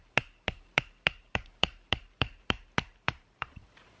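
Pine being split into kindling with rapid, even strikes, about three a second, each with a short ringing tail; the strikes stop near the end.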